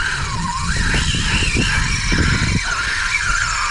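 Spinning reel's drag singing as a tarpon strips line, a continuous whine that wavers up and down in pitch with the fish's run, on a drag the angler judges set too loose. Low, uneven buffeting noise runs underneath.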